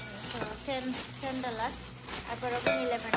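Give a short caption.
Food frying in hot oil, sizzling in a pan as it is stirred, with a few sharp clicks of a utensil against the pan. A voice or tune that wavers in pitch sounds in the background.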